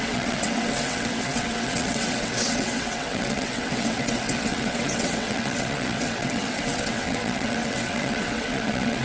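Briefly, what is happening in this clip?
Rice and fried onions sizzling in hot oil in a frying pan as the rice is poured in and stirred with a spatula, over a steady background hum.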